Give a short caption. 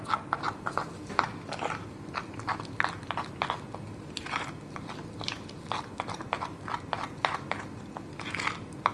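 A spoon stirring thick icing in a small glass bowl, mixing in blue food colouring.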